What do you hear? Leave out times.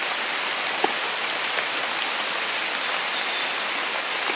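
Rain falling, a dense pattering of drops.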